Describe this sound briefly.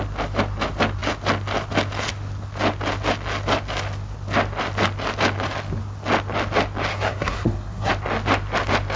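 Soap-soaked IKEA loofah squeezed by hand in a basin of lather: wet foam squelching and crackling.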